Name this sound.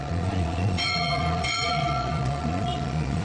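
bell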